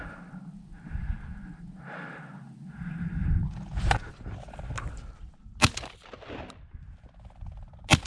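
Footsteps crunching through deep snow at a walking pace, about one step a second, with three sharp clicks or knocks in the second half, the last two the loudest.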